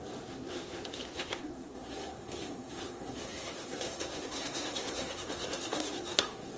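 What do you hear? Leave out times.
Simpson Chubby 2 badger-hair shaving brush scrubbing a thin, watery soap lather over stubble: a faint, continuous scratchy rubbing.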